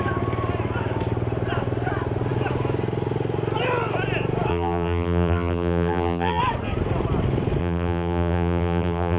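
A vehicle engine running steadily close by, with men shouting over it twice near the middle.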